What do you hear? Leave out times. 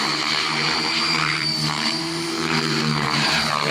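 Radio-controlled helicopter flying aerobatics: the rotor and drivetrain whine swoops up and down in pitch as it flips and rolls.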